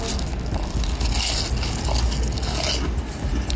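Close-up crunching and chewing of a prawn cracker topped with food, with loud crunches about one and a half seconds in and again near three seconds.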